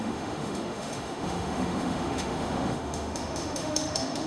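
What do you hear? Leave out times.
Low murmur of voices across the hall.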